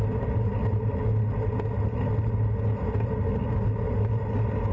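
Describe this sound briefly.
Steady, loud rumble of wind and road vibration on a handlebar-mounted GoPro action camera while riding a bicycle, unbroken throughout.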